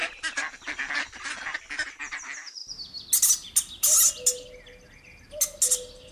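Ducklings peeping in a dense, fast chatter that cuts off suddenly about two and a half seconds in. Scattered short high squeaks and clicks follow.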